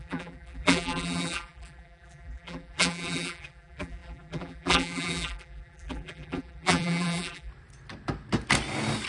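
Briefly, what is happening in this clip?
Cordless power driver with a socket spinning out the small bolts that hold the two halves of a Toyota AB60 transmission valve body together.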